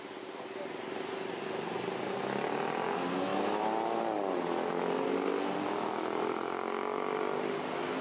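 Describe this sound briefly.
A motor engine running.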